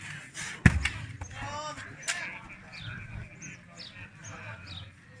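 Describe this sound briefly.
Steel beer keg dropped onto a rubber mat.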